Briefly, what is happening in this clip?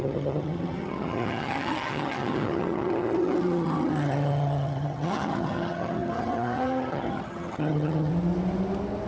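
Performance car engines revving hard as the cars accelerate past one after another, the pitch climbing and dropping with each gear change, with abrupt breaks between passes.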